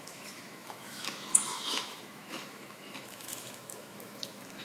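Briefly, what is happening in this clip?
Chewing a mouthful of crispy guobaorou (battered, sweet-and-sour fried pork), close to the mic, with scattered crisp crunches and small clicks.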